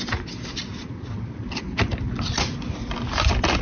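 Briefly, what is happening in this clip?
Plastic DVD case being handled: turned over, snapped open and later shut, giving a series of sharp plastic clicks and rubbing.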